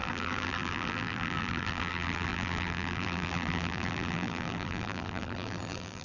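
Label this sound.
truck engine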